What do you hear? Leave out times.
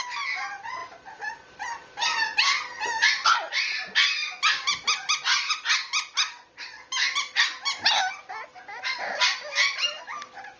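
Olde English Bulldogge puppies barking and yapping in a rapid, high-pitched string of short calls.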